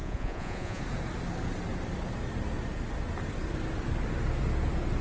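Steady street traffic: the rush of cars passing on the road, a little louder near the end.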